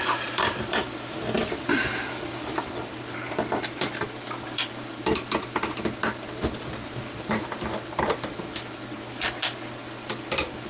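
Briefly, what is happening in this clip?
A screwdriver taking the screws out of the back panel of an LED PAR can's metal housing: scattered light clicks and taps as the screws turn, come loose and are handled. A faint steady hum runs underneath.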